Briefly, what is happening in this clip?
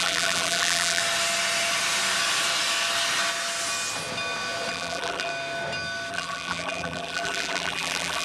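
The whistle of D&RGW K-36 2-8-2 steam locomotive #487 sounds two blasts.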